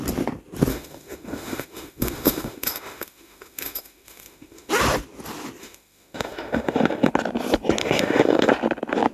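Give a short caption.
Zipper on a non-woven fabric storage bag being pulled open in a series of short rasping strokes, mixed with the rustle and crinkle of the fabric being unfolded and handled.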